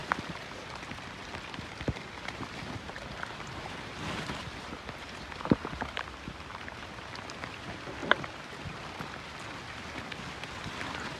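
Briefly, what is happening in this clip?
Steady rain falling.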